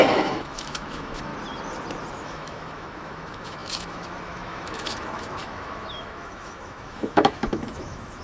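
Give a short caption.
Small knife and dry onion skins while onions are peeled by hand.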